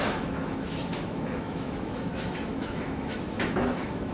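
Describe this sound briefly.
Knocks and bangs of kitchen work.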